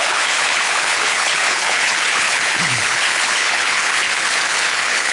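Studio audience applauding steadily, a dense patter of many hands clapping at once.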